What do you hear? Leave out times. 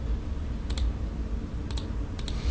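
Computer mouse buttons clicking as menu items are picked.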